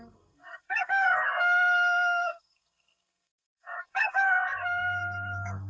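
A rooster crowing twice, each crow rising and then holding a long level note, with about a second of silence between the two.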